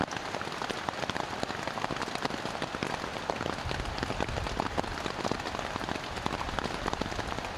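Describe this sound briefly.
Heavy tropical rain falling steadily on the rainforest canopy and leaf-littered forest floor.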